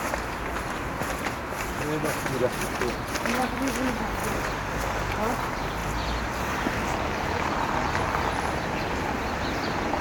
Graefestraße, Berlin, Deutschland - Soundwalk Graefestrasse
Soundwalk: Along Graefestrasse until Planufer
Friday afternoon, sunny (0° - 3° degree)
Entlang der Graefestrasse bis Planufer
Freitag Nachmittag, sonnig (0° - 3° Grad)
Recorder / Aufnahmegerät: Zoom H2n
Mikrophones: Soundman OKM II Klassik solo